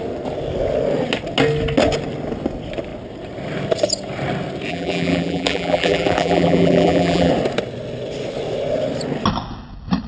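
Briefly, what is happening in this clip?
Skateboard wheels rolling over concrete, broken by frequent sharp clacks of boards popping, landing and crossing cracks.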